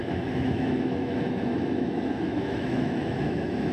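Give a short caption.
Loud, steady rumbling noise, heaviest in the low range, like a passing train, with no beat or clear tone.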